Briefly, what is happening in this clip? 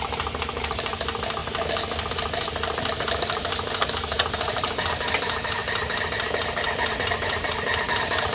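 Märklin 16051 model steam engine running fast, its exhaust chuffing rapidly and evenly through an OzSteamDemon chuff pot.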